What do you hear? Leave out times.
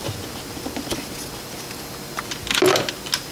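Hand ratchet on an 8mm socket and extension clicking as it runs down the top bolt of an oil filter housing refitted with a new gasket.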